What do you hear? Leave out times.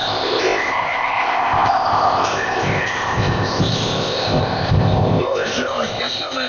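Live basketball game sound in a large gym: a ball dribbled on the hardwood court, sneakers squeaking in short sliding chirps, and voices calling out across the hall, all with a roomy echo.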